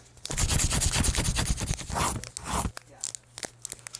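Paper crumpling and crackling, a dense burst of rapid irregular crackles lasting about two and a half seconds, followed by a few faint scattered ticks near the end.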